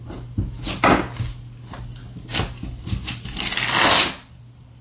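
Parchment paper rustling and crinkling under hands working clay on a tabletop, with scattered taps. There is a sharp tap about half a second in, and the loudest, longest crinkle comes about three and a half seconds in.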